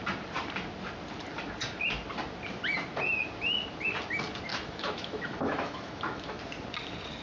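Newborn puppies squeaking: a run of short high-pitched squeaks a couple of seconds in, among small scuffling clicks.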